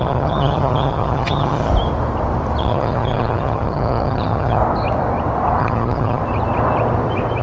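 Birds chirping and calling, with a short trill of chirps near the end, over a steady low rumble. There is one sharp click about a second in.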